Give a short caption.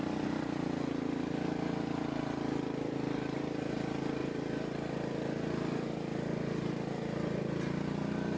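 Riding lawn mower engine running loud and steady while it is driven through mud, its note dipping and rising a few times as the load changes.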